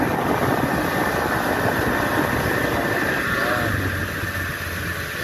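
Yamaha 40 hp outboard motor running steadily under the boat. It eases off and gets quieter about halfway through.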